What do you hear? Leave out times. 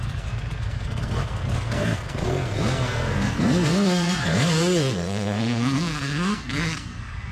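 Off-road dirt bike engines revving up and down as bikes ride past.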